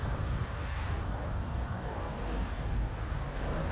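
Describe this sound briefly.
Car driving slowly along a town street: a steady low rumble of road and wind noise.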